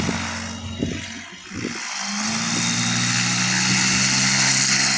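Light aircraft's piston engine and propeller running. It is throttled back briefly, then power comes up about two seconds in and holds steady and louder, as at the start of a takeoff run on a grass strip. A few low thumps come in the first two seconds.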